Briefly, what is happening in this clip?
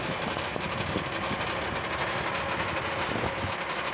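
Fishing boat's open inboard engine running steadily under way, mixed with the rush of wind and water spray against the hull.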